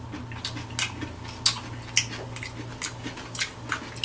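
A person chewing a crisp pickle chip: a run of short, irregular crunches, several a second, over a low steady hum.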